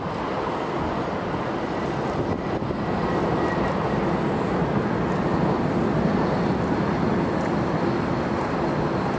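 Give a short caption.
Jet airliners landing and rolling out on the runway: a steady, distant engine and rolling noise with a low hum through parts of it, broken by three brief gaps where the sound cuts out.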